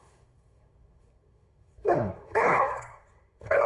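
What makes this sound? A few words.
dog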